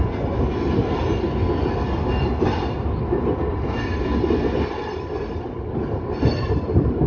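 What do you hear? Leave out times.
Passenger express train running, heard from aboard: steady wheel-on-rail rumble and clatter.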